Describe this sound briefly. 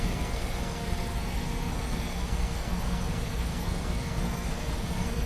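Steady, loud running of ship engine-room machinery, a constant hum and rumble. A few brief clinks of hand tools on the motor.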